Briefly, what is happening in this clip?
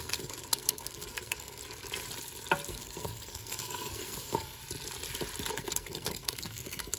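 A wooden spoon stirring sliced onions and carrots in a thick sauce in a stainless steel stockpot, scraping and clicking against the pot, over a soft sizzle from the hot pan.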